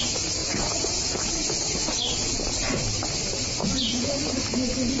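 Footsteps walking outdoors over a steady high insect chorus, with a bird giving a short falling chirp about every two seconds.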